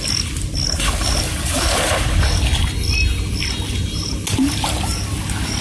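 Insect chirping steadily, short high chirps about twice a second, over outdoor background noise. A brief rush of noise swells about one and a half seconds in, and a single sharp knock sounds about four seconds in.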